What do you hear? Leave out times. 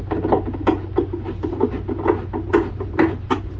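Hand screwdriver working at screws in the particleboard top of a cube organizer: many small irregular clicks and scrapes of metal on screw heads and board, over a steady low hum.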